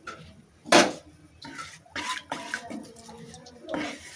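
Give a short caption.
Wooden spatula stirring melted ghee in a non-stick kadai: scattered light clicks and knocks.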